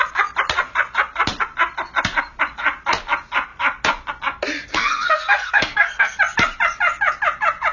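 Hearty, continuous laughter in quick 'ha-ha' pulses, about four or five a second, with a sharp clap about once a second.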